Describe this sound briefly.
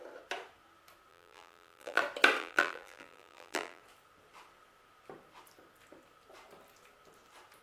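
A spoon clinking and scraping against dishes and the metal salad ring in scattered clusters of sharp clicks, as mayonnaise is scooped out and spread over the salad layer.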